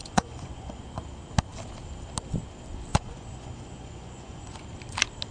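Half a dozen sharp clicks and snaps at uneven intervals as the packaging of a small fountain firework is handled and pried open, with steady insect chirring behind.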